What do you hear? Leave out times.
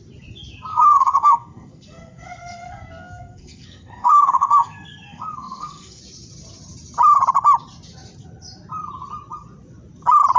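Zebra dove cooing.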